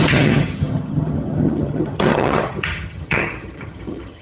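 Pool cue striking the cue ball with a sharp click, followed by the ball rolling on the felt and hard clacks of balls hitting each other and the cushions, three more knocks a few seconds in.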